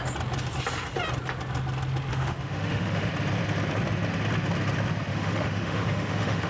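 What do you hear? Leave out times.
Pulling-tractor engine running as a blue Ford pulling tractor moves slowly.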